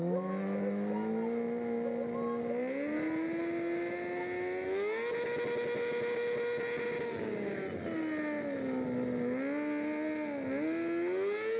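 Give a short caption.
Sport-bike engine held at high revs during a stationary rear-tyre burnout.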